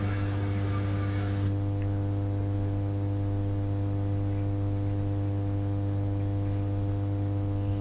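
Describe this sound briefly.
Loud, steady electrical mains hum with a stack of overtones from a faulty microphone, drowning out faint eating sounds and a few small clicks.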